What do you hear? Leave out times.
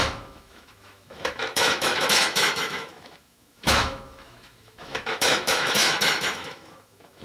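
Chiropractic drop table's pelvic section dropping under adjustment thrusts.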